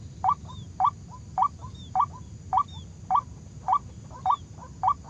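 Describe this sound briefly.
White-breasted waterhen call.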